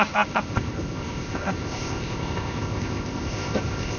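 A woman laughs in a quick run of fading bursts, then a steady wash of noise from traffic and water on a flooded street.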